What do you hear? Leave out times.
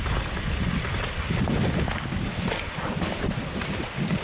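Wind buffeting the microphone of a camera on a mountain bike riding down a rocky dirt trail, with knocks and rattles of the bike over stones and roots.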